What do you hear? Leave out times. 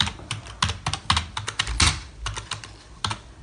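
Typing on a computer keyboard: a run of irregular key clicks.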